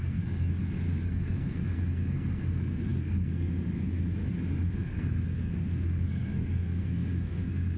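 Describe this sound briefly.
Steady cabin drone of a de Havilland Canada Twin Otter's twin PT6A turboprop engines and propellers in flight: a heavy low hum with a thin high whine above it.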